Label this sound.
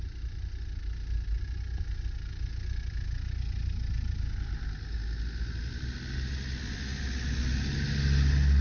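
4x4 engine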